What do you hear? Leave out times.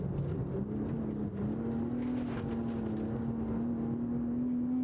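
Race car's engine heard from inside the caged cabin, running hard under load.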